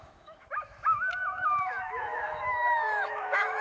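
Alaskan malamutes howling: after a short yelp, long wavering howls start about a second in and overlap to the end.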